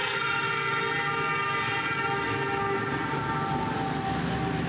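A long vehicle horn held for about four and a half seconds, its pitch sagging slightly as it goes, over road traffic.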